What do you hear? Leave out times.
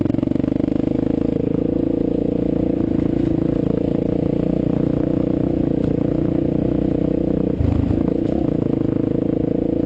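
Dirt bike engine running steadily under load while riding a gravel track, heard from on board the bike.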